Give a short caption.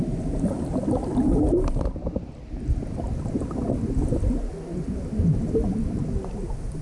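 Muffled underwater rumble of water moving around a microphone held beneath the surface, with bubbling and crackles from swimmers' movements.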